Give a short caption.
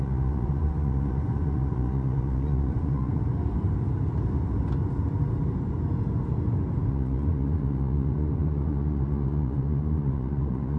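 Cabin noise of a Boeing 737 MAX 8 with CFM LEAP-1B engines on short final: steady engine and airflow noise with faint engine tones.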